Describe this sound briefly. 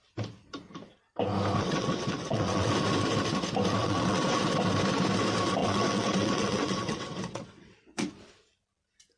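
Sewing machine stitching a zip into a satin garment.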